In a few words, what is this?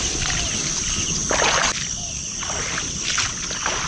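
water splash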